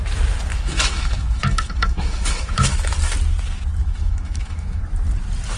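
Scattered sharp knocks and clicks, the two loudest about one and a half and two and a half seconds in, over a steady low rumble.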